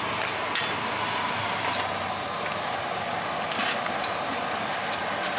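Steady roadside traffic noise, with a few light clinks of a steel ladle against a stock pot and a bowl as broth is ladled over river snails.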